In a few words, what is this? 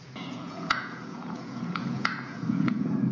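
clicks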